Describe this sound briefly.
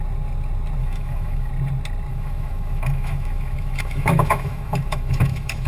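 Knocks and thumps against a small open boat's hull as snoek are hauled aboard on handlines, over a steady low hum.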